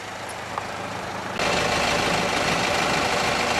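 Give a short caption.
A car engine idling in several short clips that begin and end abruptly, while the car's tyre rolls over objects and crushes them: several loud bursts of cracking, crunching and snapping, including plastic toy trucks breaking apart under the tyre.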